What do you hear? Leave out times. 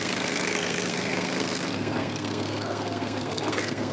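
Big-tyred mud trucks' engines running steadily.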